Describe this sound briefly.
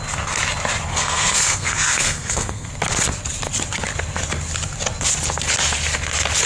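Plastic mailing pouch and paper packaging being handled and opened by hand, with irregular crinkling, rustling and small sharp crackles.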